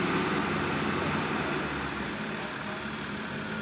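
Off-road 4x4 engine running, growing quieter over the first two seconds or so and then holding steady.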